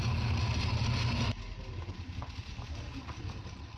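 1/10-scale RC rock crawler's electric motor and drivetrain running up close, a steady hum with a hiss over it. It cuts off abruptly about one and a half seconds in, leaving a quieter background with a few faint clicks.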